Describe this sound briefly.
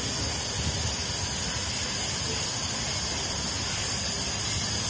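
Outdoor park ambience: a steady high hiss with irregular soft low thumps from a handheld camera being carried on foot.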